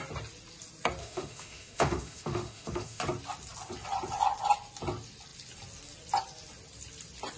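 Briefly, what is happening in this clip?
A spatula stirring mushrooms in a cream sauce in a nonstick pan, with quick, irregular scrapes and knocks against the pan over a low sizzle.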